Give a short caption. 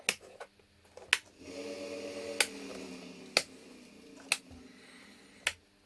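A brushless two-speed washing machine motor humming as it is switched between speeds and directions.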